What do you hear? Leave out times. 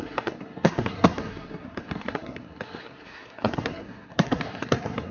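Fireworks display: aerial shells bursting in quick, irregular succession.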